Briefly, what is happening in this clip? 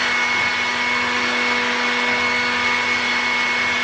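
Electric blender running steadily with a constant high whine, grinding garlic and shallots.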